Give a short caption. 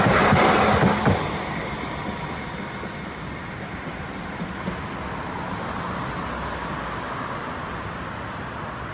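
Tram running on rails, its wheels rumbling and knocking sharply several times over rail joints.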